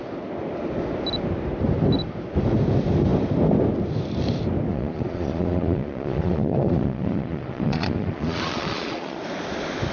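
Strong wind buffeting the microphone in uneven gusts, with louder surges at about two, four and seven seconds. Two brief high beeps come in the first few seconds and a sharp click about eight seconds in.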